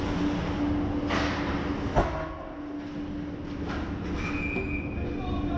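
Hockey skates scraping and carving on the ice close to the goal, with stick-on-ice clatter, over a steady low hum. One sharp crack of a puck or stick strike comes about two seconds in.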